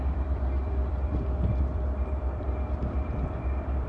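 EMD SD70MAC diesel-electric locomotive leading a mixed freight train, its engine rumbling low and steady as it approaches, with a faint steady whine over the rumble.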